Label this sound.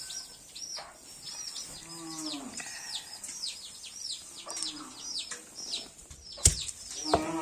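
bird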